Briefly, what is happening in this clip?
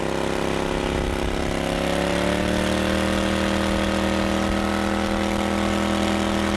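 Duck boat's mud motor, a 37-horsepower engine built up with a cam and race gas to close to 60 horsepower, running the boat hard across the water.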